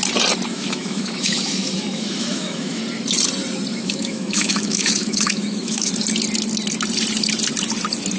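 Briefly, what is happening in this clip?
Muddy water splashing and dripping as hands scoop mud and water into a metal bowl.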